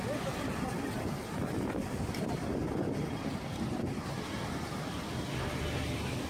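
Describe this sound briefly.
A car engine running under outdoor street noise, with wind on the microphone.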